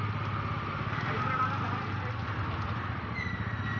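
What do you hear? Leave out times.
Motor scooter engine running steadily at a low idle.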